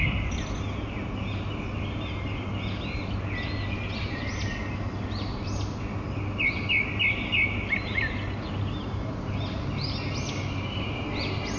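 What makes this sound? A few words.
birds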